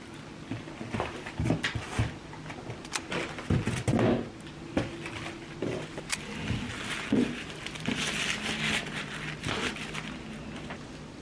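Small wrapped packages being set down and shuffled into a cardboard box: scattered soft thuds and taps, two sharp clicks, and a stretch of rustling and sliding about seven and a half seconds in.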